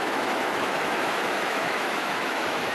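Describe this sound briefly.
Ocean surf washing up a sandy beach.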